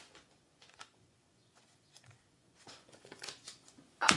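Clue cards being handled at a table: faint, scattered light clicks and rustles of card stock, with a quiet stretch in the middle and one louder sharp snap near the end.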